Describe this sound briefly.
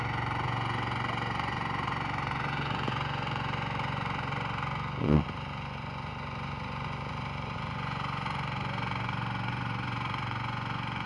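Walk-behind power tiller's single-cylinder engine running steadily under load as its rotary tines churn through soil.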